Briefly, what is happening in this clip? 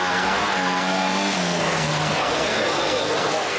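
Rally car engine running hard at high revs on a gravel stage, with the revs dropping and picking up again at gear changes.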